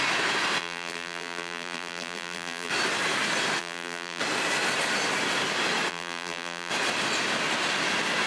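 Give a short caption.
Florida East Coast Railway freight train of loaded hopper and gondola cars rolling steadily past at close range: a continuous rumble and clatter of steel wheels on the rails, with a faint high wheel squeal over it.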